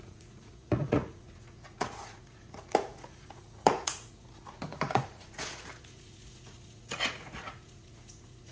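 Clear plastic clamshell food containers and packaging handled on a stone counter: a string of about ten sharp clicks and crackles spread over several seconds, ending about two thirds of the way in.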